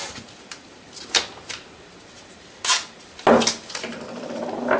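Painter's tape being pulled off the roll and torn by hand: a few short crackling rips, with a sharp thump about three and a half seconds in.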